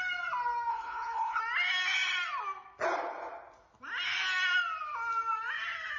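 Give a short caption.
Domestic cats caterwauling in a standoff: long, wavering yowls that rise and fall in pitch, in three drawn-out stretches.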